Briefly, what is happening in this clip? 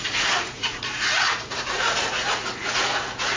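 Latex balloons rubbing against each other and scuffing on a wooden tabletop as a twisted-balloon sculpture is turned by hand.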